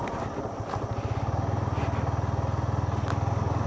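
Yamaha MT-15's single-cylinder engine running steadily under way, a low drone with a rapid even firing pulse.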